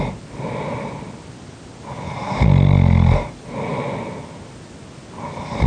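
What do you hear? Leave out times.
A person snoring in a steady rhythm.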